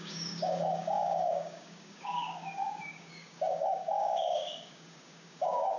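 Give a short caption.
Spotted dove cooing in a steady, repeating pattern: a short higher note.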